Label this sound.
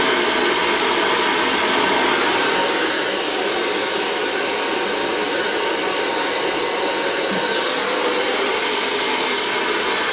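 hair dryer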